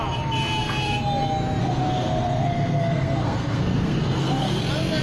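A siren giving one long wail that falls slowly in pitch over about three seconds, over a steady low rumble and voices.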